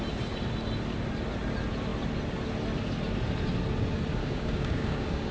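Steady engine hum and road noise of a moving vehicle, running at an even pace without changes.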